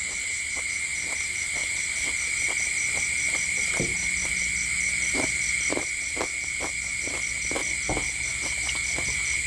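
Night insects such as crickets calling in chorus: a steady high trill under a second, higher one that pulses about five times a second. Soft scattered clicks sound underneath.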